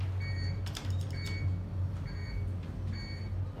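Fujitec traction elevator cab travelling between floors with a steady low hum, a short high beep repeating about once a second, and a few clicks about a second in.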